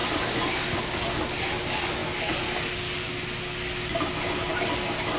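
Cherry tomatoes frying in a very hot skillet of garlic olive oil with just-added balsamic vinegar: a steady sizzle as the tomatoes blister over high heat.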